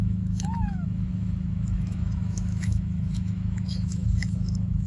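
A young macaque gives two short, high coo calls near the start, the second rising and falling. Scattered light clicks and crackles from the monkeys feeding and shifting in dry leaf litter follow, over a steady low hum.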